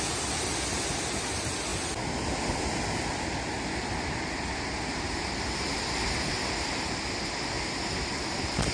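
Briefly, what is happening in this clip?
Steady wash of ocean surf breaking on a sandy beach, mixed with wind rumbling on the microphone. The sound jumps abruptly a few times where the footage is cut.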